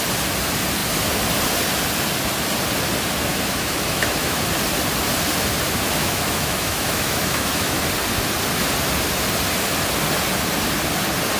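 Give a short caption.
Potomac River floodwater pouring over Dam 5 and churning in the whitewater below: a steady, loud rush of water.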